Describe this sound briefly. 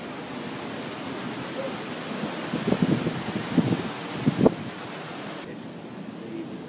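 Steady rushing wind and ship running noise on the open deck of a steamship under way.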